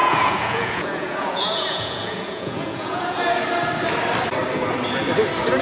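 Indoor basketball game sounds in a gym hall: a basketball bouncing on the court, sneakers squeaking in short high chirps, and players' voices calling out, all with the hall's echo.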